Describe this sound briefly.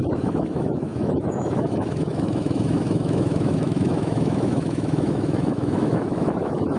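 A motor vehicle running steadily, a continuous low engine drone.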